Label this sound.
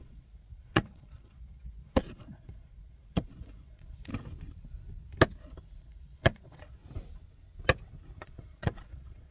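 tool strikes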